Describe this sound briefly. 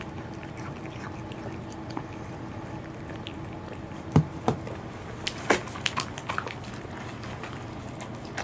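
A cat chewing and licking a small piece of fish held in the fingers.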